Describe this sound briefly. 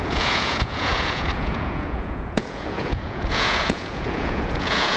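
Fireworks display: aerial shells bursting in a run of sharp bangs.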